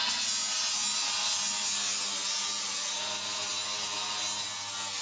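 Power grinder with an abrasive disc running steadily against a car's sheet-steel floor pan, stripping paint and rust to bare metal as prep for welding. It starts abruptly right at the beginning and holds a steady whine.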